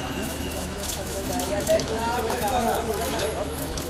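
Indistinct chatter and calls from a crowd of photographers, with camera shutters clicking repeatedly.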